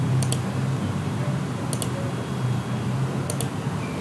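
Computer mouse button clicking faintly three times, about a second and a half apart, each click a quick double tick of press and release, over a low steady room hum.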